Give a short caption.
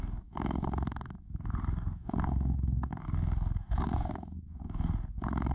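Domestic cat purring close to the microphone.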